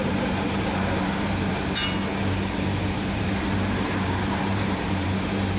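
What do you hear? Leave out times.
A steady, low machine hum, like a motor or fan running.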